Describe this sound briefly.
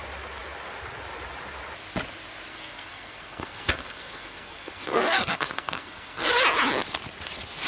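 Steady rushing of river water with a few sharp knocks.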